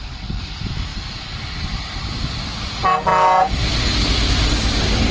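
A passing truck's horn giving two short toots, the second a little longer, about three seconds in. A truck engine rumbles underneath and grows louder after the horn.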